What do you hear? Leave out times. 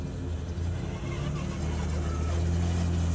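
Engine of a small car converted into a ride-on lawnmower, running as it drives across grass, its pitch rising and falling a couple of times with the throttle.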